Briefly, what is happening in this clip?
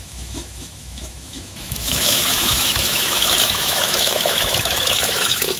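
Water poured from a plastic basin into a large aluminium pot lined with a cloth.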